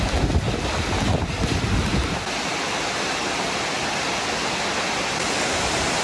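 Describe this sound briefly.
Heavy rain pouring down in a steady hiss.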